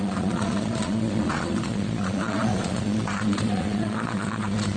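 Pen scratching a series of short hatching strokes across paper, faint, roughly two strokes a second, over a low steady hum.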